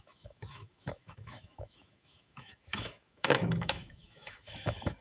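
Irregular clicks, knocks and rustles of handling, with a louder cluster about three seconds in.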